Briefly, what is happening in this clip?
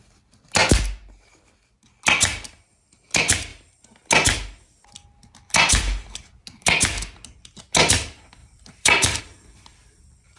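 Power stapler firing staples one at a time through rug fabric into a wooden footstool frame.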